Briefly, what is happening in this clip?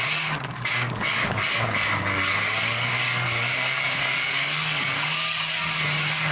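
Folkrace car's engine heard from inside the cabin during a race heat, its pitch repeatedly rising and falling as the driver accelerates, lifts off and changes gear, over a steady hiss.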